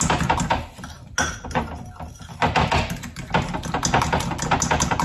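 A fork beating orange juice and icing sugar into a glaze in a glass bowl, clicking rapidly against the glass. The clicking eases off about a second in and picks up again about two and a half seconds in.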